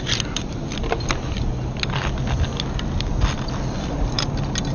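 Metal carabiners and a zipline trolley clinking and clicking as they are handled on the steel cable, with a sharper clink near the end.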